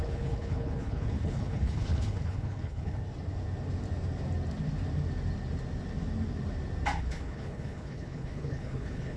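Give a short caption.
Interior ride noise of a Scania L94UB bus under way: the rear-mounted diesel and ZF Ecomat automatic gearbox running, with steady road rumble and body rattles.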